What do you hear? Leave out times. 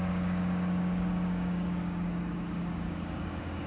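1959 Chevrolet Viking truck's engine running as the truck is driven, heard from inside the cab, its pitch shifting up and down several times with the throttle over steady road noise.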